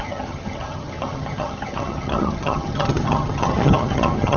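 Low-temperature Stirling engine running on the heat of a cup of hot coffee, its moving parts ticking faintly and regularly, about three clicks a second. A soft low bump a little before the end.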